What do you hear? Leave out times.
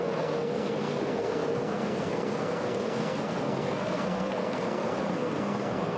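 Winged sprint car engines running loud and continuously on a dirt oval. The engine note wavers up and down in pitch over and over.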